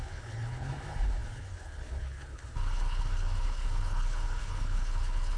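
Jeep engine revving in repeated rising surges as the truck works in deep snow. About two and a half seconds in it changes abruptly to an engine running steadily at an even pitch.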